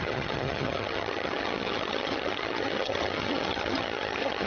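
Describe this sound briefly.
A river running steadily over riffles, a constant rushing hiss.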